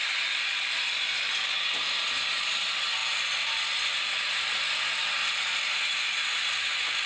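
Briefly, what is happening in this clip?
Four-head flat-bottle filling and capping machine running: a steady, dense mechanical rattle and clatter.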